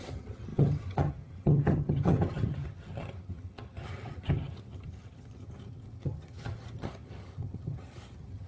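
Dull wooden knocks and thunks as a model railway baseboard section is shifted and seated on its timber supports: a quick run of knocks between about a half and two and a half seconds in, then a few single softer knocks.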